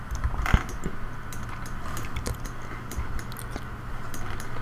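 Computer keyboard and mouse in use: scattered, irregular light clicks of keys and buttons as Blender shortcuts are pressed, over a faint steady hum.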